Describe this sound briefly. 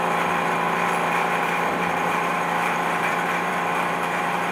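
A pneumatic nail gun fires with a sharp crack, and at once an air compressor's motor starts and runs with a steady hum.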